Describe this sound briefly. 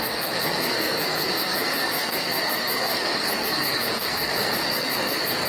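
Steady insect chorus.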